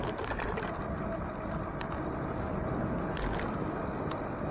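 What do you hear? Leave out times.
Steady rumble of wind and road noise picked up by a camera on a moving bicycle.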